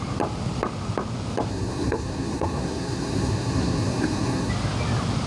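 A series of seven sharp, short knocks, a little over two a second, that stop about two and a half seconds in, leaving only a steady outdoor background.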